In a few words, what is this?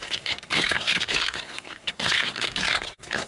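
knife cutting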